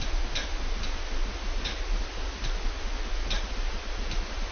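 Computer mouse clicking about five times at irregular intervals, over a steady low electrical hum.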